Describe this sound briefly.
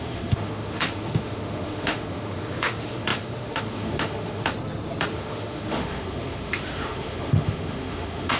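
Large kitchen knife cutting through oranges and a pineapple and striking the cutting board.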